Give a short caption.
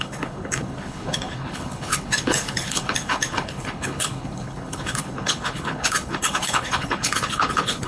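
Eating utensils clicking and clinking against bowls and plates during a meal: irregular, scattered light knocks, a few louder than the rest, over a faint steady low hum.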